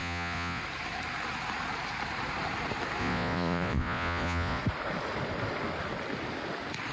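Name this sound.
rain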